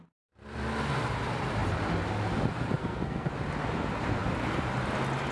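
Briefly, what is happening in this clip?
Supercar engines running as the cars move slowly along a city street, in separate clips that each stop suddenly with a brief silence before the next.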